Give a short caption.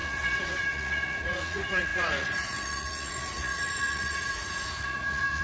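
Freight cars of covered hoppers and lumber-loaded flatcars rolling past at a grade crossing, a steady low rumble of wheels on rail. Over it, the crossing's warning bell rings on in a steady two-pitched tone.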